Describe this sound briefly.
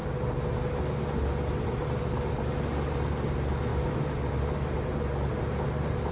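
Komatsu D53P bulldozer's diesel engine running steadily at an even pitch, a loud low drone with a steady whine above it.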